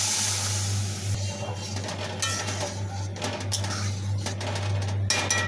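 A burst of sizzling as the boiled masoor dal with kalmi saag (water spinach) hits the hot oil with fried onion and garlic, dying away after about a second and a half. Then a metal spatula scraping and clinking against the pan as it is stirred, busiest near the end, over a steady low hum.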